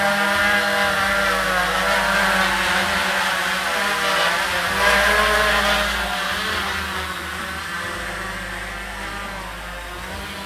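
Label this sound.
drone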